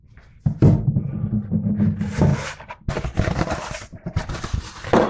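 A rolled paper poster being unrolled and handled by hand, the stiff paper rustling and crackling, starting about half a second in, with a sharper crackle near the end.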